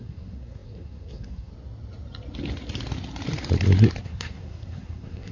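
A man's brief, low, wordless vocal sound with breath noise, loudest about three and a half seconds in, over a faint background with a few light clicks.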